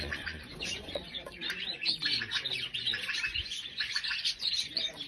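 Canaries chirping and twittering: many short overlapping chirps and trills.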